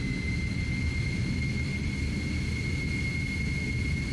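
Jet airliner engines heard from inside the cabin while the plane is on the ground: a high whine that rises a little at first and then holds steady over a continuous low rumble.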